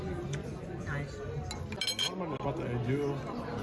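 Two quick, ringing clinks of tableware about halfway through, over a background of voices.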